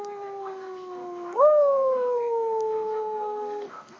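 Rottweiler howling: one long howl that holds a steady pitch, sagging slightly. About one and a half seconds in it jumps up in pitch and then slowly falls again, breaking off just before the end.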